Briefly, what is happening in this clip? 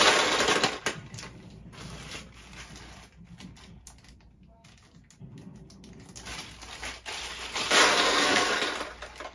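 Small plastic bottle stoppers and caps poured from a plastic bag into a plastic storage drawer.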